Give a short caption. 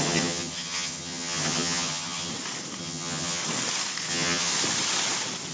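Wind rushing over the microphone and skis sliding on snow while skiing downhill.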